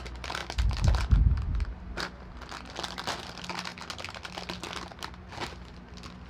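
Plastic potato-chip bag crinkling and rustling in irregular bursts as it is pulled open and handled.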